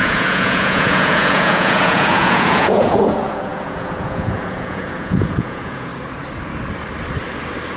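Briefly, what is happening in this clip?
Road traffic passing close by.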